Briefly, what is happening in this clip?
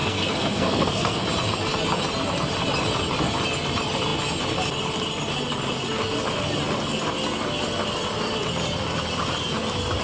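Hooves of harnessed carriage horses clip-clopping on an asphalt street as the carriages pass, steady throughout, with people talking in the background.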